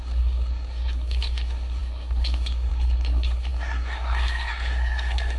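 Computer keyboard keystrokes, scattered clicks as a word is typed. About three and a half seconds in, a brief pitched call sounds in the background for a second and a half. A steady low hum lies beneath it all.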